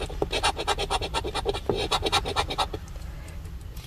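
A coin scraping the coating off a scratch-off lottery ticket in rapid back-and-forth strokes, about eight a second, stopping about three seconds in.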